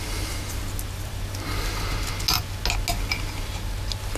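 A few light metallic clicks and knocks, about two and a half and three seconds in, as a differential thrust washer is handled and seated in the case, over a low steady hum.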